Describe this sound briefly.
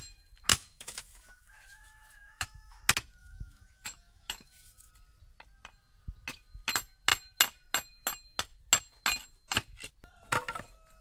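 A rooster crowing.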